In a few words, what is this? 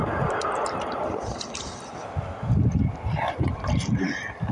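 skateboard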